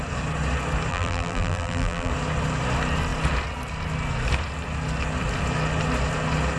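Jet boat engine running steadily under way, a low continuous drone under a dense rush of water and air past the boat.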